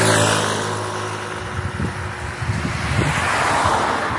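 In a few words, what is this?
car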